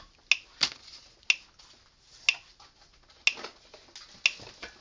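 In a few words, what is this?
fence charger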